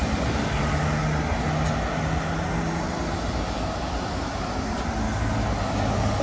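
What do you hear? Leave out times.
Road traffic.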